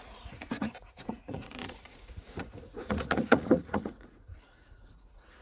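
Plastic bottle and fuel hose being handled: a run of irregular clicks and knocks, thickest and loudest about three to four seconds in, then dying away.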